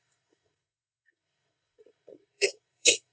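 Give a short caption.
A few short, sharp breath or sniff noises from a man close to the microphone.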